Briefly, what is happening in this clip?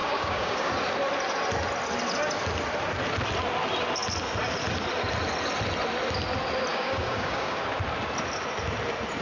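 A basketball bouncing on a wooden court floor, with repeated thuds throughout that echo in a large hall, over players' voices.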